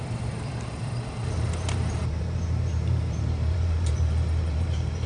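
A few sharp ticks from the hot wood stove during its first burn, three in all, over a faint low steady hum that comes in about a second in.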